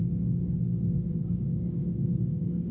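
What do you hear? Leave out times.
Steady rumble of a moving train heard from inside the carriage, with a constant low hum running through it.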